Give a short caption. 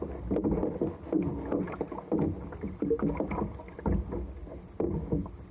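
Sea water splashing and sloshing against a kayak as a seabird is pulled from the water alongside, with wind rumbling on the microphone.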